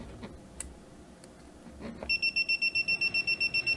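Mustool MT11 multimeter's beeper sounding a rapid, high-pitched beeping, about seven beeps a second, starting about two seconds in: the meter's live-wire function signalling that the red probe has found live voltage. Before it, a few faint clicks from handling the probe.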